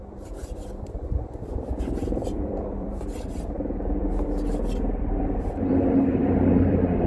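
Cleaver cutting and scoring pork neck on a wooden cutting board: a string of irregular knife strokes and knocks of the blade on the board. A steady low rumble underneath gets louder about five and a half seconds in.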